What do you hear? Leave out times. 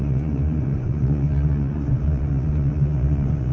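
Steady low rumble of a moving vehicle heard from inside it, with a constant drone and no changes of pace.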